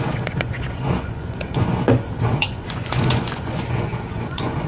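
Gas stove burner clicking and sputtering, with sharp irregular clicks over a low, uneven rumble: the flame is not lighting fully around the burner.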